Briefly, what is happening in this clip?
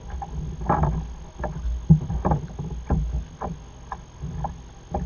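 Irregular knocks, clicks and water slaps on a plastic fishing kayak's hull during a fight with a hooked fish, over a low wind rumble on the microphone.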